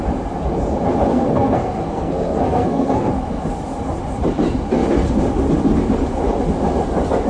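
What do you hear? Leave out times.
Commuter train running between stations, heard from inside the car: a steady running noise with a few sharp clicks and slight swells in loudness.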